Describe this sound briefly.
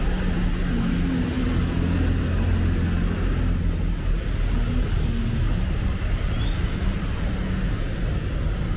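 Steady road traffic on wet roads: a low hum of car and motorcycle engines, with the hiss of tyres on wet asphalt.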